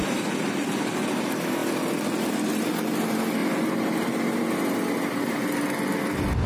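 Small vehicle engine running with road noise, heard from inside the moving vehicle. Wind buffets the microphone briefly at the start and again near the end.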